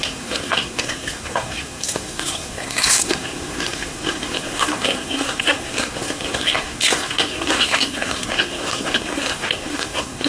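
Close-miked chewing of crispy Korean fried chicken: irregular crisp crunches and small wet mouth sounds, a few louder crunches spaced through the chewing.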